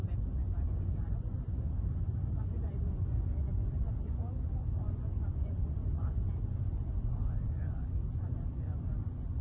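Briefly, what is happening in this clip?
Loud, steady low rumble of a moving vehicle heard inside the cabin.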